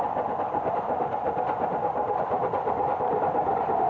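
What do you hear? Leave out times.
Rebuilt Bulleid Battle of Britain class steam locomotive 34059 Sir Archibald Sinclair approaching under steam, its rapid exhaust beats growing steadily louder as it nears.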